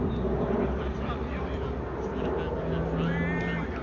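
Distant players shouting and calling to each other during a soccer game, over a steady low rumble. A higher shout stands out near the end.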